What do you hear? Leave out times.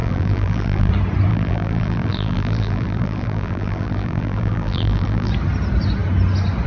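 Small birds chirping in short, scattered calls over a steady low rumble of traffic.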